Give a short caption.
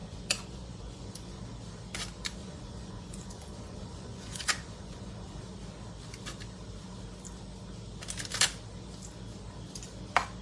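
Metal kitchen tongs clicking against a bowl and aluminium-foil cups as raw fish pieces are set in: about half a dozen short, sharp clicks at irregular intervals, over a faint steady low hum.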